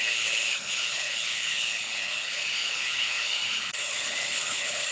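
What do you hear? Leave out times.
Maktec handheld circular saw cutting through end-grain wood blocks, its motor whine wavering and dipping in pitch as the blade works through the wood. The sound changes abruptly several times.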